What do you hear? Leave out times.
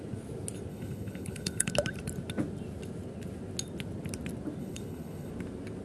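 Wooden chopsticks beating a raw egg in a ceramic bowl: light, irregular clicks of the sticks against the bowl.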